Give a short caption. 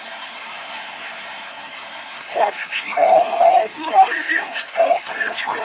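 CB base station radio on AM channel 17 hissing with steady band static.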